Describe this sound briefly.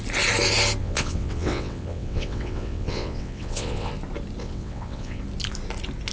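Close-up eating sounds of rice and rohu fish curry eaten by hand: wet chewing and lip-smacking with many small clicks, and fingers squishing rice into the gravy.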